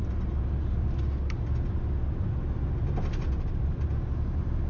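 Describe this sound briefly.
Diesel engine and road noise of a Mercedes-Benz truck under way, heard inside the cab as a steady low drone.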